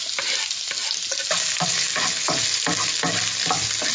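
Chopped red onion and green chillies sizzling in hot oil in a wok, stirred with a wooden spatula that scrapes the pan about three times a second from about one and a half seconds in.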